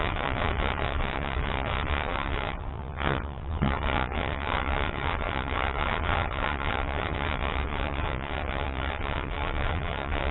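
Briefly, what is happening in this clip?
Hand sanding of cured fairing filler on a fiberglass boat hull with mesh sandpaper on a sanding block: rapid back-and-forth scraping strokes.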